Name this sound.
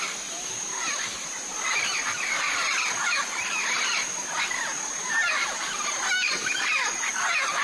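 macaw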